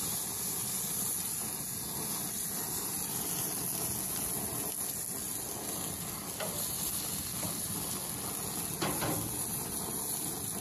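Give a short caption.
Baby octopus sizzling on the hot grates of a gas barbecue grill, a steady crackling hiss with a few brief knocks.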